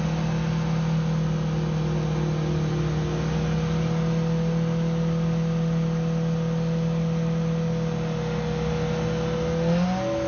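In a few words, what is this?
truck engine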